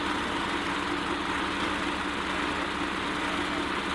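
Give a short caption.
Fire engine's engine running steadily under load as it drives the pump feeding a hose line.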